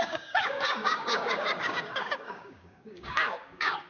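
People laughing and snickering, dying down about two and a half seconds in, then two short bursts of laughter near the end.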